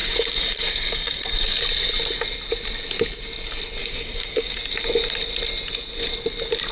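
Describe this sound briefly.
Underwater sound recorded through an action camera's waterproof housing: muffled water movement and hiss, dotted with many sharp clicks and crackles, over a faint steady hum.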